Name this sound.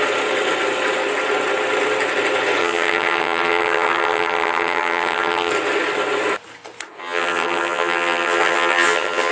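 power tool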